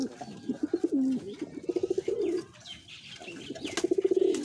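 Giribaz pigeons cooing: a throaty, fast-pulsing coo for the first two and a half seconds, then another about a second later. A single sharp click comes about four seconds in.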